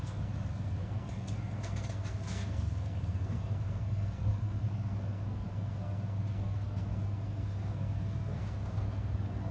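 Low, steady rumble and hum of an MTR subway train, heard from inside the carriage.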